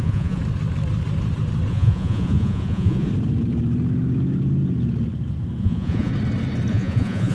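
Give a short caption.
Car engine running steadily at a low idle close by.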